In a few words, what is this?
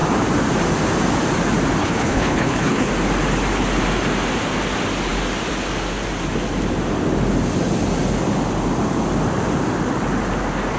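ocean waves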